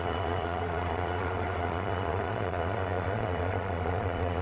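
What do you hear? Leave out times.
Indian Railways diesel locomotive and its passenger coaches passing at close range.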